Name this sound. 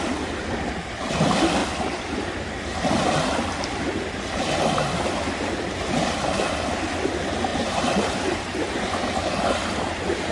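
waves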